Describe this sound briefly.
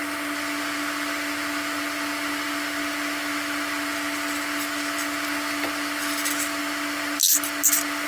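Small plastic twisty-puzzle parts being handled and fitted together.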